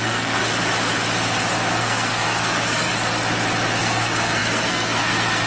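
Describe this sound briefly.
Small narrow-gauge diesel locomotive's engine running at a steady low hum as it hauls a train of open passenger wagons, under an even hiss.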